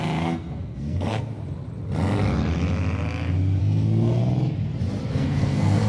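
Engines of several bosozoku-style modified 1970s Japanese cars revving as the cars drive out one after another, the pitch rising and falling with each blip of the throttle. There is a short lull about one and a half seconds in before the next car revs up.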